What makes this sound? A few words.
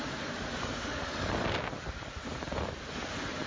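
freight train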